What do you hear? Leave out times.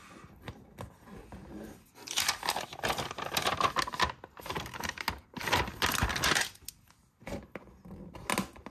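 Handling of a clear plastic sheet of repositionable stickers: the sheet crinkling and stickers peeling off and being pressed on, in irregular bursts with small clicks and taps.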